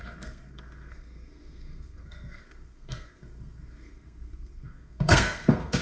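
Small metal clicks and rattles as a brass clevis strap is worked onto the lift rod of a sink's pop-up drain, with a louder clank of metal a little after five seconds in.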